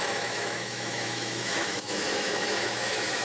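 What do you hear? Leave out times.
Small Proxxon DB 250 mini wood lathe running steadily while a hand gouge cuts a spinning wooden handle blank, the motor hum mixed with the scrape of the cut. Before that come a shorter stretch of a running machine and a quiet pause with handling clicks.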